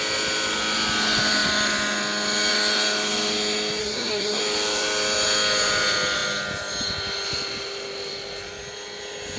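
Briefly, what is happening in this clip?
Thunder Tiger Raptor 90 nitro RC helicopter running at flight speed.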